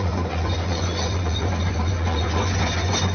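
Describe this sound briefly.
Komatsu PC210 LC hydraulic excavator running close by, its diesel engine giving a steady low drone.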